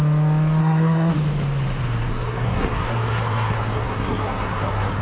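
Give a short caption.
The turbocharged 4G63 four-cylinder of a built Mitsubishi Lancer Evolution VIII, heard from inside the cabin while driving.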